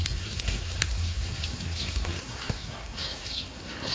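Sparse, irregular crackles and pops from a wood-and-charcoal cooking fire under a grilled tilapia, with faint high chirping of small birds and a low steady rumble underneath.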